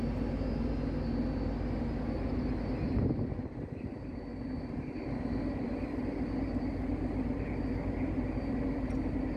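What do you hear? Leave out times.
Steady low drone of a ferry's engines and onboard machinery, with a strong, even hum.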